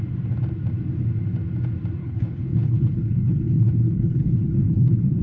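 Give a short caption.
Steady low rumble of a Boeing 777-200ER's engines and airflow heard from inside the passenger cabin.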